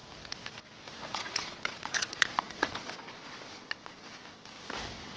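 Light rain pattering: irregular small ticks of drops over a steady hiss.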